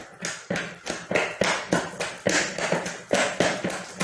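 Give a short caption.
Bread dough being kneaded by hand in a plastic bowl.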